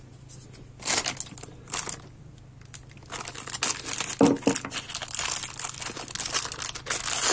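Clear plastic bag crinkling in the hands, in two short bursts and then almost continuously through the second half, with one sharp tap a little past the middle.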